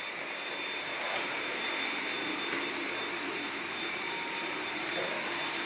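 Dyson cordless stick vacuum running steadily as its floor head is pushed over a hard floor: a constant rush of air with a thin, steady high-pitched whine.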